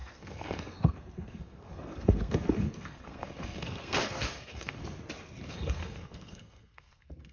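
Irregular knocks, taps and rustling from capuchin monkeys and a person handling toys and a wooden busy board with metal latches.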